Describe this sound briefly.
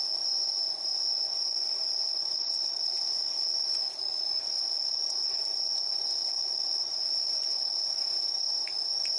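Crickets chirping in a continuous high-pitched trill, with a faint steady background hum underneath.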